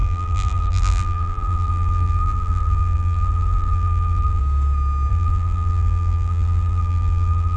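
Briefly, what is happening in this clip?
Heavy rotator tow truck's diesel engine running steadily while its hydraulics lift a semi tractor, with a steady high whine over the low engine rumble.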